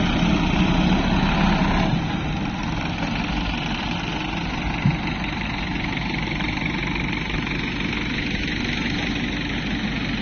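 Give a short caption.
Diesel engines of Mahindra and Sonalika farm tractors and a hydraulic excavator running steadily as the tractors haul loaded trolleys.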